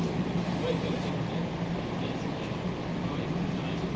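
Steady hum and rumble inside a vintage MR-63 Montreal metro car.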